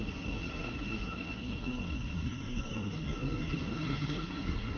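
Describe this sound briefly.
Thameslink Class 700 electric multiple unit pulling away from the platform. Its traction motors give a whine of several tones that climb steadily in pitch as it accelerates, over a low rumble.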